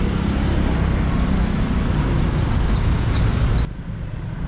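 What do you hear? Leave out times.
Street traffic noise: a steady rumble of motorbikes and cars passing.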